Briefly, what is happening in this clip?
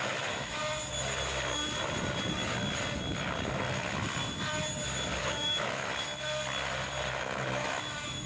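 Radio-controlled model helicopter flying aerobatics.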